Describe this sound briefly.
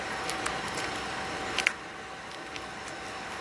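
Diesel freight train running at a distance: a steady noisy rumble with a steady whine that slowly grows louder, with scattered sharp clicks.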